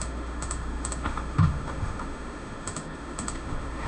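Light, scattered clicks of a computer keyboard and mouse, with one louder click about one and a half seconds in, over a low steady hum.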